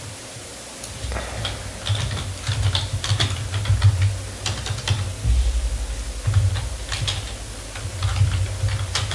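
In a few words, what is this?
keyboard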